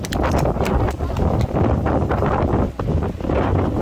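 Wind buffeting the microphone in uneven gusts, a loud rumbling noise.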